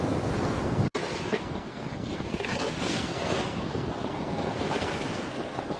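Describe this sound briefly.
Strong wind buffeting the microphone over waves washing against the concrete bank of a reservoir, rising and falling in gusts.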